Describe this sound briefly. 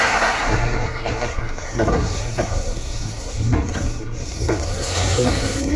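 Seibu 2000 series electric train starting off from a stop.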